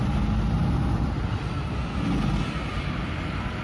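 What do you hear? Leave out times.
Road traffic going by, with the diesel engine of a Pierce Arrow XT fire engine drawing nearer, running without a siren as it returns to the station.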